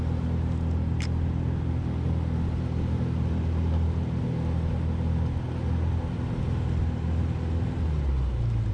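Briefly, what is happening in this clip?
Boat motor idling with a few clicks and knocks over it.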